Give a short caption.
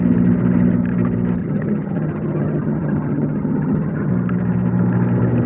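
Steady hum of aquarium equipment heard through the water by a microphone submerged in the tank, over a low wash of water noise.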